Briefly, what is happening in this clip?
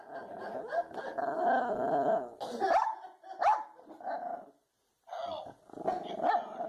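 Silky Terrier barking sharply several times at a Halloween decoration, with long stretches of low growling between the barks.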